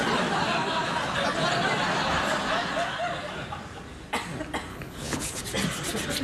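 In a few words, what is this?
audience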